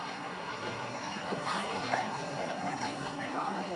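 Crowd chatter: many people talking at once over a steady background rumble.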